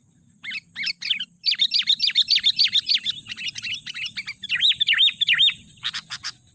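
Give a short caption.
Sooty-headed bulbul (kutilang) calling in bursts of quick, bubbly chattering notes.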